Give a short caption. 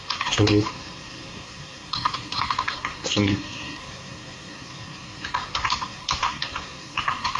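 Computer keyboard being typed on: short runs of quick key clicks with pauses between them.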